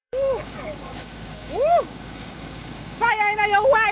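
Burgers sizzling on a gas grill as flames flare up, a steady hiss. Over it, a person's voice gives a short call, then a rising-and-falling exclamation, then a held, wavering sung note near the end.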